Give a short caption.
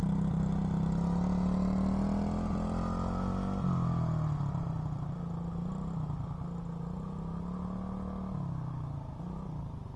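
SSR Motorsports 110cc pit bike's single-cylinder four-stroke engine running as it is ridden, its pitch rising and falling as the throttle is opened and eased off.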